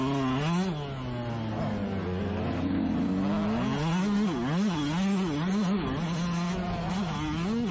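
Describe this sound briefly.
A racing engine at full load, its pitch rising and falling over and over as it revs up and drops back, one rev cycle after another.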